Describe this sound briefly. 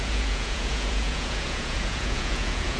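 Rain falling, a steady hiss.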